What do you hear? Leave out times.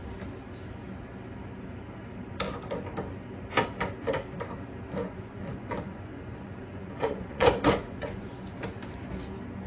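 Scattered clicks and clunks of hands handling a Rancilio Silvia espresso machine, its portafilter and a ceramic cup, over a faint steady hum.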